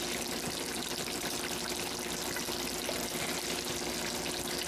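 Chicken curry sizzling steadily in a wok, a fine crackling of hot oil and gravy, with a steady faint hum underneath.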